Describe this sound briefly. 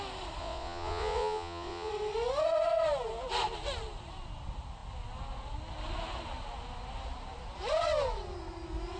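Racing quadcopter's four KDE 2315 brushless motors and 6-inch propellers whining in flight. The pitch rises and falls with about a dozen sharp throttle punches, loudest near the top of each.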